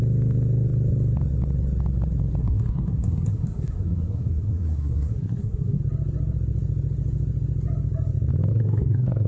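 Yamaha MT-07 parallel-twin motorcycle engine running while riding at modest speed, a steady exhaust note that gets louder about eight and a half seconds in.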